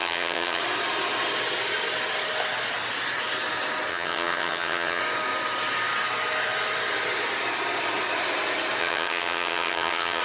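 iLife A10 lidar robot vacuum running on carpet with its suction at maximum: a steady whooshing fan noise with a faint steady whine in it.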